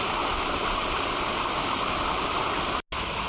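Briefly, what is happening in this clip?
Steady rushing of flowing stream water.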